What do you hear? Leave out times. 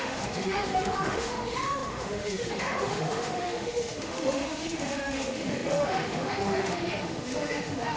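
Murmur of many people talking in a room, with rapid small clicks of a YuXin 4x4 speed cube being turned during a timed solve.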